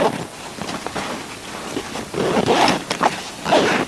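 Rucksack being packed and closed: fabric rustling and short zipper pulls in several separate bursts, the loudest just before the end.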